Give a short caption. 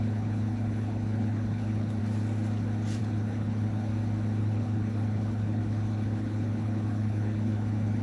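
A steady low electrical hum that holds one unchanging pitch throughout.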